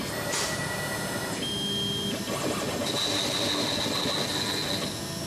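CNC router cutting a board: the spindle runs with a steady loud noise, while high whines from the axis drive motors switch pitch every second or so as the gantry moves.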